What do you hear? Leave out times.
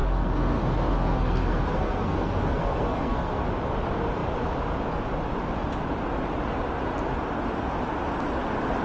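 Street traffic.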